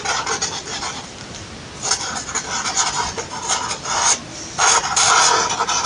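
Felt-tip Sharpie marker rubbing and scratching across paper in short strokes, faint, with brief pauses between strokes and busier strokes in the second half.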